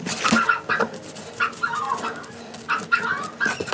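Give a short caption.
Hand work on a small model car: an irregular run of light clicks and taps.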